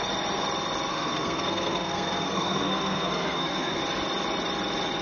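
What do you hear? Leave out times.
CNC turning lathe running in production, its spindle turning and the tool cutting a metal part, with a steady high whine and wavering mid-pitched machine tones. The high whine drops out briefly a few times.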